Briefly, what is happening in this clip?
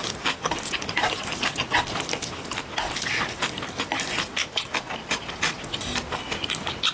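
Jjajang ramen noodles being slurped and chewed close to the microphone: a fast, irregular run of wet mouth clicks and smacks, with chopsticks and a wooden spoon tapping as noodles are lifted from the pan.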